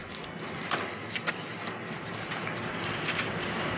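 Steady background rumble of outdoor noise, with a few light clicks about a second in, around one and a half seconds in, and again past three seconds.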